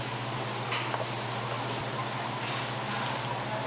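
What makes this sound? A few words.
ventilation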